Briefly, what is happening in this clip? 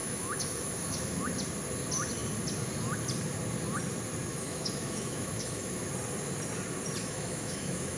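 Tropical forest ambience.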